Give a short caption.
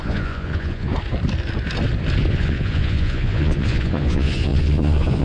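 Wind buffeting a helmet or body camera's microphone, mixed with the rumble of mountain-bike tyres on dirt and the bike's knocks and rattles over bumps during a downhill ride.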